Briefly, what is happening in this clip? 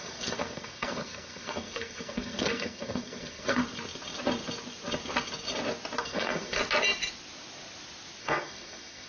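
Small irregular clicks and metallic taps of a screwdriver working the screws of a metal gripper profile.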